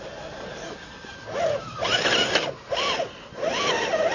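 Scale RC crawler truck's electric motor and geared drivetrain whining in short throttle bursts, the pitch rising and falling with each burst. The bursts start about one and a half seconds in, three or four of them.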